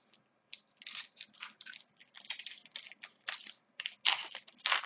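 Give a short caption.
Foil wrapper of a Bowman Platinum baseball card pack being torn open and crinkled by hand: a few light crackles.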